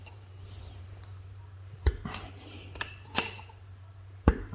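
Adjustable wrench clicking and clinking against a punch seated in a square-socket plug in a cast-iron engine block, as the plug is being turned out. A handful of separate sharp metal clicks, the loudest about two seconds in and near the end.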